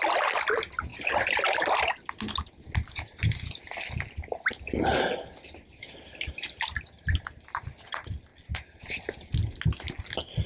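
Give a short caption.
Lake water splashing and dripping in irregular bursts as a freshly caught carp is lowered back into the water, with small wet knocks of handling in between.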